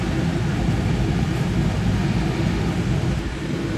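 Steady low rumbling kitchen background noise with a faint hiss and no distinct events.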